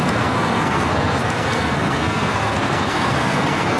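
Steady road traffic noise, a continuous even rumble with no distinct single vehicle standing out.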